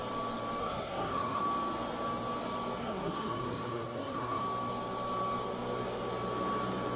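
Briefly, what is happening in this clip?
Vintage Royal Model 608 commercial upright vacuum cleaner running steadily with a high-pitched whine, as it is pushed back and forth over shag carpet.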